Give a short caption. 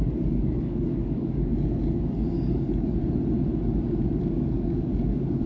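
Steady cabin noise inside a Boeing 737-800 in flight: the low rumble of its CFM56-7B jet engines and the airflow over the fuselage.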